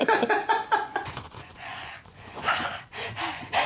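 Men laughing, the laughter fading after about a second into a few quiet, breathy puffs of held-back laughter.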